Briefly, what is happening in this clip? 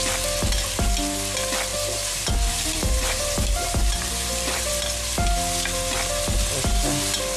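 Sliced onions sizzling in hot oil in a pot, stirred with a spoon that knocks against the pot again and again.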